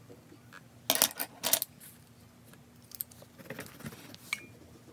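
Small hard objects clinking and clattering: two short bursts about a second in, then a few lighter clicks and taps and one brief ring.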